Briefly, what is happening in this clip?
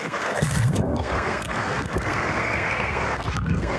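Water sloshing and splashing right at the microphone, held at the surface of a lazy river.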